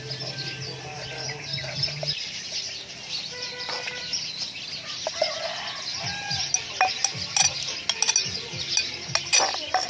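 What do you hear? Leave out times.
Food-preparation clicks and clatters: a knife on a wooden chopping board and ingredients dropped into a stone mortar.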